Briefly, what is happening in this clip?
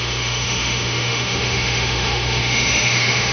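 Table saw blade plunge-cutting up through a thin sheet of luan plywood held flat over it, a steady rasping over the low hum of the machine.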